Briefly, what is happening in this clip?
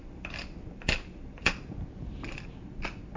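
Wooden pepper mill being twisted to grind pepper.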